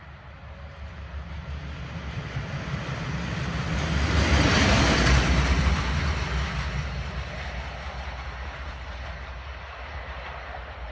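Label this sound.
train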